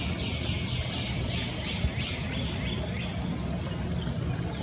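A songbird singing a rapid series of down-slurred whistled notes, about four a second, for the first two seconds and again near the end, over a steady low background rumble.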